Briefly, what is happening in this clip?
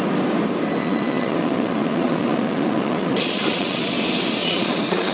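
A 115 series electric multiple-unit train, heard from inside its MT54-motored car, running along the line with a steady rumble of wheels and running gear.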